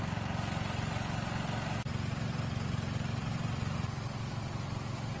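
Two small petrol-engine water pumps running steadily at work, with water gushing from their outlets and splashing onto rock.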